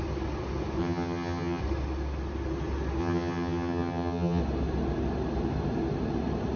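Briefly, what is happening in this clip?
Cabin noise of a Boeing 757-200 with Rolls-Royce RB211 engines: a steady jet-engine and airflow drone with a deep rumble and several steady tones.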